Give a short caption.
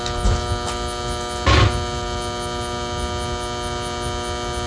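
Proctor Silex blender motor running with a steady, unchanging electrical hum.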